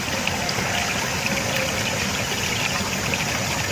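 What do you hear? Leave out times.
Water babbling and trickling steadily along a concrete irrigation channel.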